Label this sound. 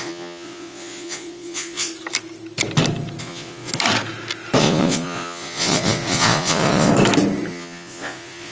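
knocking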